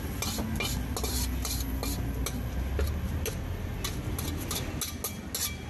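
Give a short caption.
Metal spatula scraping and clanking against a steel wok as rice is stir-fried.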